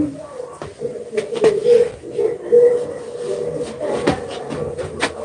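A bird cooing over and over in a low pitch, with a few sharp clicks or knocks, the loudest about one and a half and two and a half seconds in.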